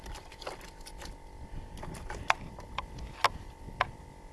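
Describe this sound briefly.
Scattered sharp clicks and taps, unevenly spaced, from fishing gear being handled in a canoe while rebaiting, over a low rumble of wind and handling.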